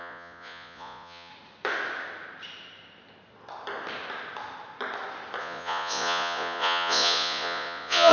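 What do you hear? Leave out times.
Table tennis ball clicking back and forth between paddles and table in quick rallies, several runs of sharp clicks with short pauses between points.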